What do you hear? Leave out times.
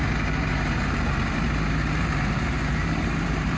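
Heavy diesel engines of an excavator and dump truck at work, running steadily.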